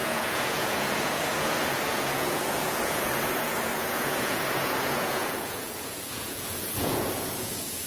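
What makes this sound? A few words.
cutting machine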